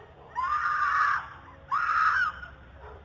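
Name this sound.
scream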